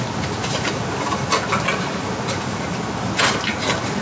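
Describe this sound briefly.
Light clicks and taps of playing cards being handled and set onto a card pyramid: a few scattered ones.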